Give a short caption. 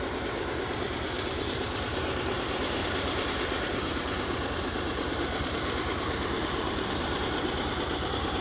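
BNSF diesel freight locomotives running with a steady engine drone and rail noise as the train approaches.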